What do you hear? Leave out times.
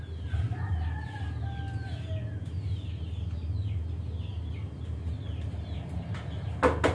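Kitchen work sounds: sharp knocks and clatter of utensils at irregular intervals over a steady hiss. After a sudden cut, a lower steady hum, with a short bird-like call and faint chirps in the background.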